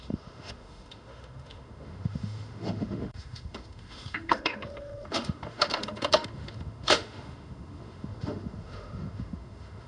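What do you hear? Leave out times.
Street background noise with scattered clicks and knocks as an orange Biketown bike-share bicycle is wheeled and handled.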